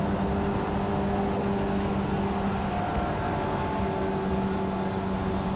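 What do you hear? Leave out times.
Inside a JNR 185 series motor car running at a steady speed: the MT54 DC traction motors growl with steady tones over rumbling wheel-and-rail noise.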